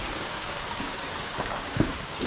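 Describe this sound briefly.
A thin waterfall spilling over a rock overhang, its water falling in strings of drops and splashing steadily onto the wet rock below.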